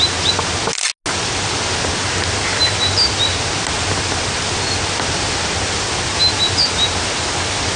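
A small bird singing short, high chirping phrases, the same phrase coming back about every three and a half seconds, over a steady low rumble of outdoor ambience. About half a second in, a brief loud burst of handling noise cuts to a moment of silence, and a few small clicks follow.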